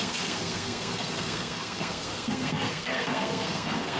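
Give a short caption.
Whole spices (black peppercorns, cumin, cinnamon, cloves, cardamom) are dropped into hot oil and ghee in a large metal pot and sizzle.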